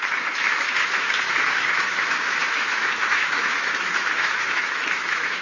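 Large seated audience applauding steadily in welcome, easing a little near the end.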